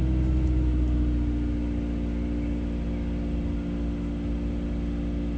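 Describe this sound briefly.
2007 Scion tC's 2.4-litre four-cylinder engine, with aftermarket intake, headers and exhaust, heard from inside the cabin on a drag-strip run.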